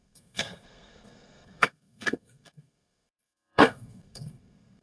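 A handful of short clicks and taps, the loudest about four seconds in, with the call audio dropping to dead silence between them.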